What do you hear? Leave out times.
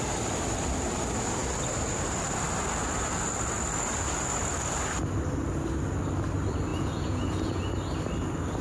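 A steady, high-pitched chorus of insects droning over a low rumble.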